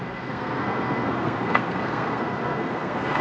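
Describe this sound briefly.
A single brief high-pitched beep.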